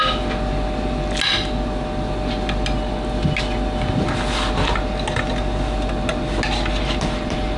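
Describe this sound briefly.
Scattered sharp clinks and taps of a knife blade and lid against a ceramic terrine dish as a baked pâté is loosened from its sides, over a steady kitchen hum.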